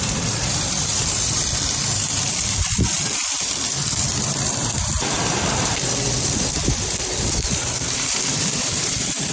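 Sliced onions, diced bacon and potato rounds sizzling steadily on a hot flat-top BBQ griddle, with one sharp knock about three seconds in and a few fainter clicks later.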